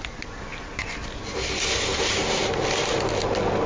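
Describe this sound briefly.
A cat working dry kibble out of a plastic Catit Senses food maze: scattered sharp clicks and rattles of kibble and plastic.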